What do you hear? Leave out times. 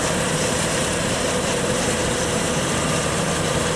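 Kubota DC-105X rice combine harvester running steadily under load as it cuts and threshes rice.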